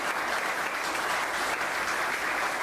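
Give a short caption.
Audience applauding: steady clapping from a seated crowd.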